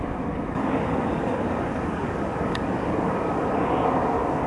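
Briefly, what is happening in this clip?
An F-35A's single Pratt & Whitney F135 turbofan running at low power as the jet slows and taxis after a full-stop landing.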